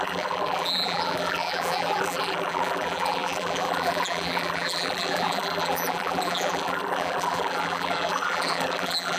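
Basketball game sounds in a large indoor hall: a basketball bouncing on the hardwood court amid steady overlapping chatter from players and spectators.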